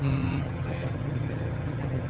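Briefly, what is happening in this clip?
Small oil tanker's engine running with a steady low drone, heard from inside the wheelhouse.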